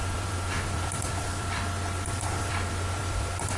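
Clicks from a computer mouse and keyboard, in three pairs of short sharp clicks about a second apart, over a low steady hum.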